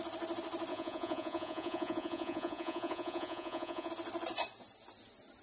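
Small electric air compressor running with a steady pulsing hum, then shutting off about four seconds in, followed at once by a loud hiss of released air lasting just over a second. This is the unloader valve venting as the tank reaches cut-out pressure.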